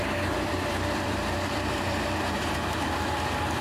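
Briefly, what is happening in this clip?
Tractor-driven Jai Gurudev paddy thresher running steadily under load as wet paddy is fed in: the tractor's diesel engine hums low and even under the spinning threshing drum, and straw is blown out through the chute.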